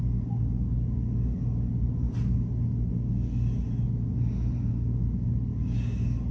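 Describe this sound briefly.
Steady low background hum.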